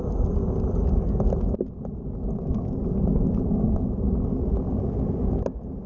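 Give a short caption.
Steady low rush of wind on the microphone mixed with the tyre noise of a road bike rolling along a sealed path, easing briefly a few times.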